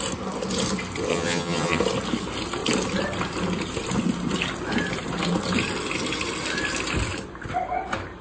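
Kitchen tap running into a sink, a steady rush of water that is shut off sharply about a second before the end.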